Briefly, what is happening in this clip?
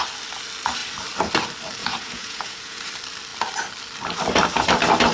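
Baked beans and curry sizzling in a frying pan while a spoon stirs them, with a few sharp taps of the spoon on the pan.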